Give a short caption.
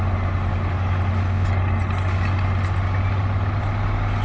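Heavy diesel dump truck engines running.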